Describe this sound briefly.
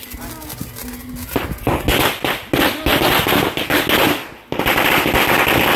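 A string of firecrackers (a garland or 'ladi' cracker) going off in a rapid, continuous volley of bangs.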